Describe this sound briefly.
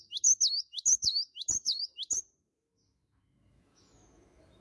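Caged cinereous tit (gelatik batu) singing loudly in repeated phrases of four to six quick, down-slurred whistled notes, with short pauses between the phrases.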